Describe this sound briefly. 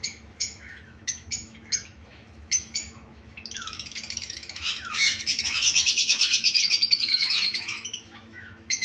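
Caged Java sparrows chirping.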